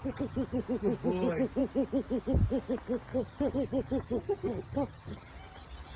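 Eurasian eagle-owl calling in a rapid run of short, low hoots, about five a second, that stops about five seconds in. There is a low thump about two and a half seconds in.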